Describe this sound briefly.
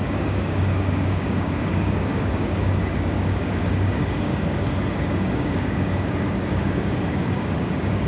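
Station service air compressors running steadily: an even, unbroken machine noise, deep in pitch, with no change in pace.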